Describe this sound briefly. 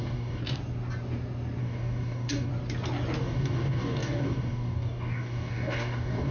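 Bench-top slip roll working a sheet of thin metal through its rollers, with scattered light ticks and clicks.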